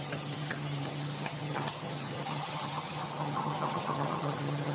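Thin sauce bubbling and hissing in a wok over a gas flame turned up high, over a steady low hum. A few light ticks come in the first two seconds.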